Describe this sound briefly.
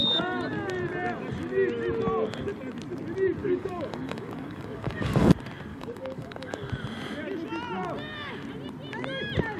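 Several voices calling and shouting over one another from the sideline and the pitch of a youth rugby match.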